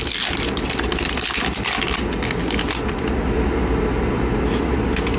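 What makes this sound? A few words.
foil wrapper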